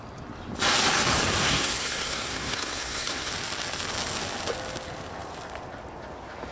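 Open wood fire under a hanging cast-iron goulash kettle, crackling and hissing. It comes in suddenly and loudly about half a second in, then slowly fades.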